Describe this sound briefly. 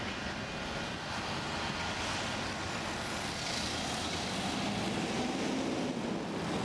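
Loaded covered hopper cars of a long freight train rolling past, the wheels clicking over rail joints with a few sharp clicks early on. As the last cars go by and the train moves away, a steady rumble with a wavering low hum carries on.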